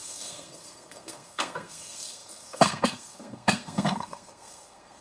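Handling noise: about four sharp clinks and knocks, the loudest near the middle, with rustling between them, as an electrical cable and gear are handled.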